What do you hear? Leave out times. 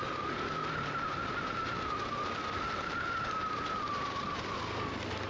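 Yamaha scooter's engine running while riding, with a steady whine that wavers up and down in pitch.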